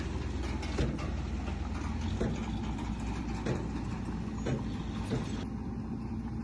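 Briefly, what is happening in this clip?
Diesel engines of heavy earthmoving machinery running with a continuous low drone.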